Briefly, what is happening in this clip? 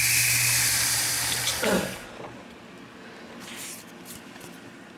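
Metal lathe motor starting and running with a steady hum, while a strip of emery cloth is held against the spinning metal bar.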